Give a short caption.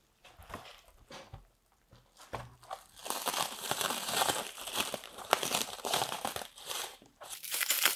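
Plastic stretch wrap crinkling and tearing as it is pulled off a laptop by hand.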